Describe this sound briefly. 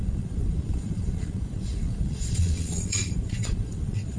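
About five small sharp clicks and ticks from hands handling wires and plastic parts on a 3D printer's aluminium frame.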